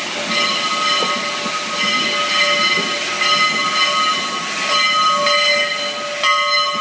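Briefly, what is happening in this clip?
Spokane, Portland & Seattle 700, a 4-8-4 steam locomotive, rolling slowly past with steam hissing and its locomotive bell clanging away.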